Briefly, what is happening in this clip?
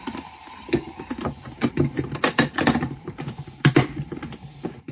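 Electric-motor-driven air-cylinder mechanism of a DIY milker running inside a closed plastic toolbox, its speed set by an adjustable power supply. It starts slow with sparse clicks.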